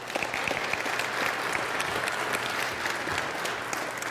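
Congregation applauding: many hands clapping together in a steady, dense patter.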